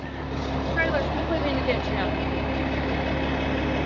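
Truck engine idling steadily, with faint distant voices about a second in.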